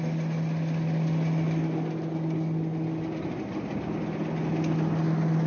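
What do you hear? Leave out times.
New Holland 9090X olive harvester running while harvesting: a loud, steady engine-and-machinery drone with a strong low hum that dips briefly a few times.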